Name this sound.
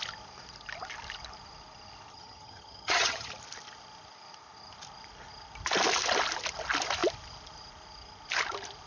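fish splash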